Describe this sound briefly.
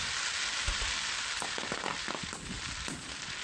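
Aerial fireworks display: shells bursting overhead with repeated sharp bangs over a continuous, dense crackling.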